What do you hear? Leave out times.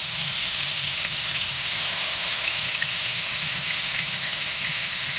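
Marinated chicken pieces shallow-frying in hot coconut oil, a steady sizzle with fine crackling.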